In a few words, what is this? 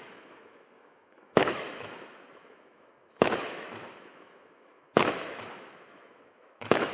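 firework cake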